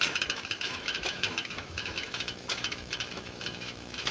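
Old black roadster bicycle ridden along a paved road, its chain and frame giving a run of irregular light clicks and rattles.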